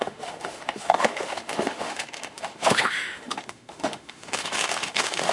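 Packaging crinkling and rustling as a Funko Mystery Minis box is opened and its black foil blind bag is pulled out and squeezed in the hands, with a louder crackle about two and a half seconds in.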